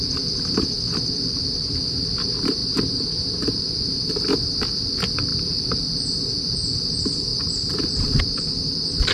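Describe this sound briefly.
Steady outdoor insect chorus, a continuous high-pitched trill that does not let up.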